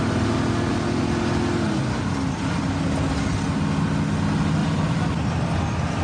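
Intercity bus's diesel engine and road noise heard from inside the cab while driving; the engine note drops about two seconds in, then runs steadily at the lower pitch.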